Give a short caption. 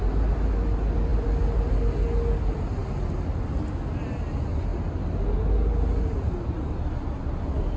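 Staten Island Ferry under way: a steady drone of the boat with wind buffeting the microphone in an uneven low rumble, and a faint wavering tone drifting in and out.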